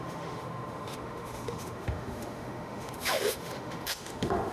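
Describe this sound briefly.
FrogTape painter's tape being peeled off the roll in short strips to line a stainless steel tumbler's rim.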